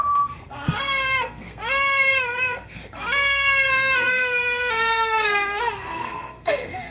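Toddler crying in a tantrum: about five long, high wails, with short gasping breaths between them.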